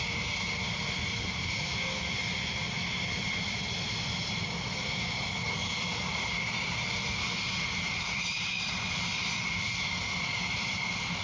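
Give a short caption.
Thunderbirds F-16 Fighting Falcon jet engines running steadily, a continuous rush of noise carrying a high whine.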